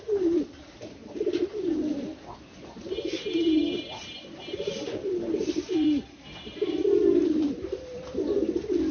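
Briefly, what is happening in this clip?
Domestic pigeons cooing over and over, with scattered sharp knocks, wing flaps and splashes as the birds bathe in a shallow water basin.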